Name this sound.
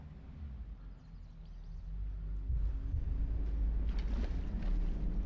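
wind and water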